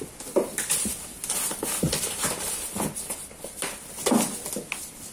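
Ragdoll kittens play-fighting: scattered soft thumps and scuffles of paws and bodies on carpet, with the crumpled sheet they are pouncing on rustling. The loudest thud comes about three and a half seconds in.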